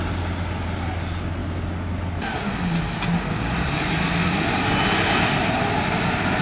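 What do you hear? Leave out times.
Heavy diesel construction machinery running: a steady low engine hum.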